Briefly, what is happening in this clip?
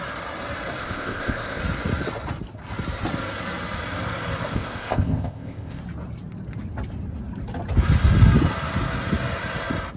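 Steady mechanical running noise aboard a sailboat.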